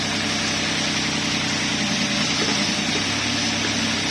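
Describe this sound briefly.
Mini excavator engine running steadily.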